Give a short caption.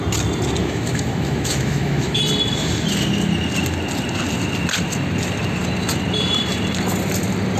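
Outdoor rooftop background of a steady low hum.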